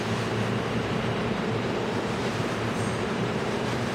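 New York City subway train running past along the platform at speed: a steady noise of wheels on the rails with a steady low hum from the motors.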